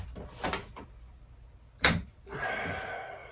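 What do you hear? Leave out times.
Brake lever and its clamp being handled and fitted on a motocross bike's handlebar.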